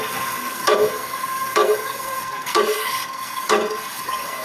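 Compressed-air solvent spray gun hissing as it sprays cleaning fluid, with a faint steady whine under it. A sharp click comes about once a second.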